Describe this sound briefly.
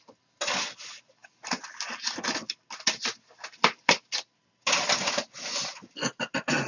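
Hands handling hard plastic card holders and a cardboard card box: an irregular run of rustles, scrapes and sharp clacks.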